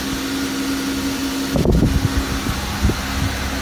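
Steady low hum inside a car's cabin, with one loud thump a little before the middle and a few softer knocks after it.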